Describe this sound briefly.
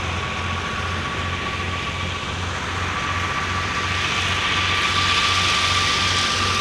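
Diesel tractor engine, a Massey Ferguson 385, running steadily at working speed to drive a wheat thresher through a belt. Its low, even pulsing sits under the rushing hiss of the thresher drum and of grain and chaff being blown out.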